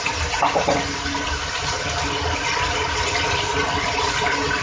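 Mutton, tomatoes and spices sizzling steadily in hot oil in an aluminium pressure cooker pot, with a few light knocks just under a second in.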